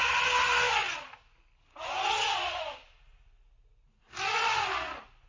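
Elephant trumpeting three times, each call about a second long, rising then falling in pitch, over a low rumble.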